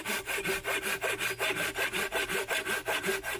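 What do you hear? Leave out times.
Hand saw cutting through a log with quick, regular back-and-forth strokes, biting well into the wood.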